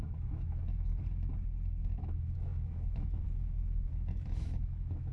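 Car interior noise while driving: a steady low rumble of engine and tyres, with scattered small knocks and rattles and a brief hiss about four and a half seconds in.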